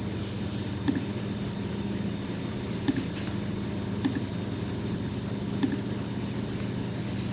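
Steady low electrical hum with a thin high whine and faint hiss, with about five faint, short clicks of a computer mouse spread through it.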